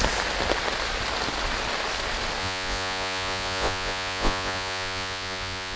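Steady tropical rain falling on the surfaces around, with scattered louder single drops hitting close by.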